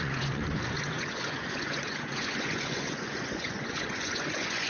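Small waves lapping and sloshing in shallow sea water, with a steady low hum underneath that is strongest in the first second or so and a few faint clicks.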